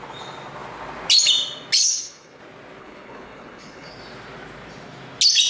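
Caged lovebird giving three short, shrill, high-pitched calls: two close together a little over a second in and one near the end, over a steady low background hiss.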